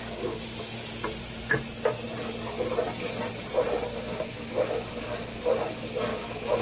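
Wooden spoon stirring a milky mixture in a non-stick pot, a soft scrape about once a second. Two sharp knocks come about one and a half seconds in.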